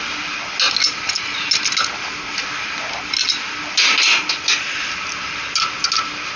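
Metallic clinks and knocks of a pipe wrench working a fitting loose on a cooling tower fan gearbox: about a dozen short, sharp strikes at uneven intervals, the loudest cluster about three and a half seconds in.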